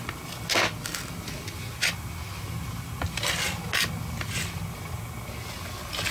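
Chef's knife cutting through a carrot slice and knocking on a plastic cutting board: a few sharp knocks, the loudest about half a second in, with fainter scrapes between.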